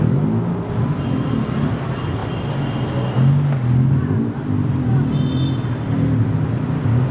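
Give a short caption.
Street traffic: the engines of passing vehicles running steadily.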